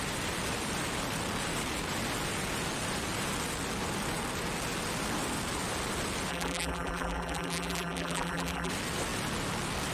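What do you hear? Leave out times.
Loud, steady rush of wind over the microphone of a motorcycle moving at highway speed, with a faint low engine hum underneath.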